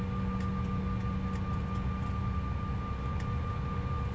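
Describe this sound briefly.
Cabin sound of a Mitsubishi CRJ900's rear-mounted GE CF34 turbofans at low thrust while taxiing: a loud, steady rumble with a constant whine and no spool-up.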